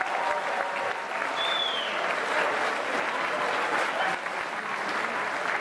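Concert audience applauding steadily after the show, with a high whistle rising and falling about a second in.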